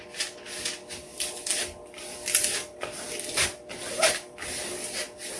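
Hands rubbing and pressing down the clear plastic cover film on a diamond painting canvas to push out air pockets: a run of soft, irregular swishing strokes, one or two a second.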